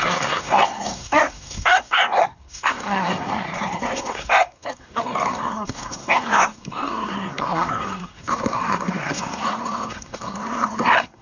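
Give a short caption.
Jack Russell terriers barking sharply again and again and growling.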